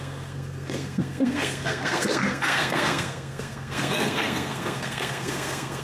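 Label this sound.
puppy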